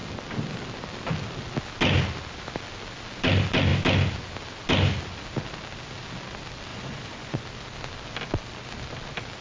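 Loud knocking on a heavy door: one knock, then three in quick succession, then one more, each with a short ring.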